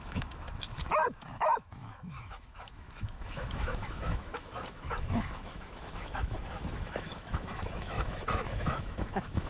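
A dog barks twice, about half a second apart, a little over half a second in; after that come irregular soft thuds of footsteps on grass.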